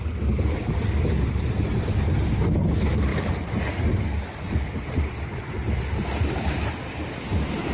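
Wind buffeting the microphone as a boat on a water ride moves along, with rushing water; a loud, uneven low rumble that starts suddenly.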